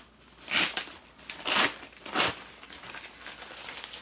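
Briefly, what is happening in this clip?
Fabric carry bag of a lighting kit rustling and crinkling as it is handled and opened.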